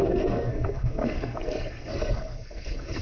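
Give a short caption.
River water gurgling and sloshing, with irregular knocks and scrapes.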